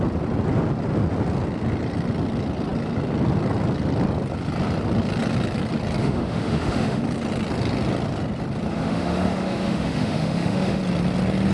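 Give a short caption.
Pro-Drive mud motors on jon boats running together, a steady engine drone over a rough noisy wash.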